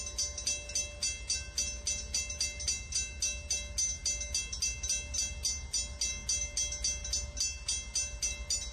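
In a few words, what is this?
train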